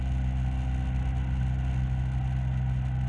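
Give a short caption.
Small boat's motor running under way.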